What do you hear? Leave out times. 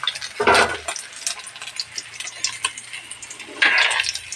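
A metal ladle clinks and scrapes against an aluminium wok in a few scattered knocks while fried fish heads are lifted out of the oil.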